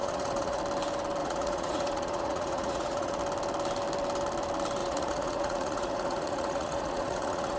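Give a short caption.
16mm film projector running: a steady mechanical clatter from its motor and film-advance mechanism over a constant hum.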